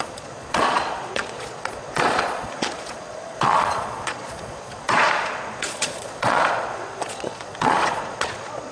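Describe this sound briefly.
Axe chopping into a block of wood mounted high on a pole, in springboard chopping.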